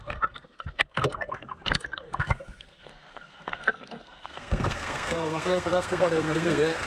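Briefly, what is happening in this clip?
Water splashing and sloshing around an underwater action camera at the sea surface, with irregular sharp knocks and clicks.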